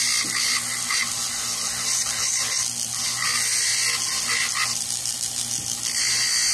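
Dremel rotary tool on a flexible shaft running at speed, its coarse abrasive wheel grinding the sharp edges off enamel on copper. Under the steady motor hum, a gritty grinding sound swells and fades several times as the piece is pressed against the wheel and eased off.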